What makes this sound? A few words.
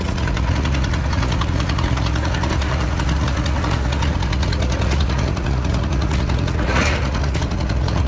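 tractor engine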